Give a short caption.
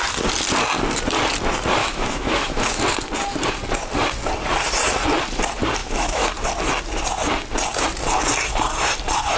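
Frosty ice being bitten and chewed close to a clip-on microphone: a continuous run of crisp, crackling crunches.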